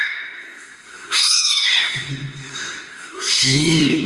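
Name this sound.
kitten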